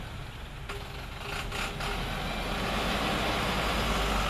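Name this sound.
excavator engine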